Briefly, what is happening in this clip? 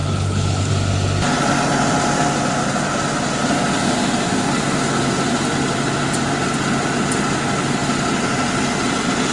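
Swaraj 960 FE tractor's diesel engine driving a paddy thresher, both running steadily at working speed as paddy is fed into the threshing drum.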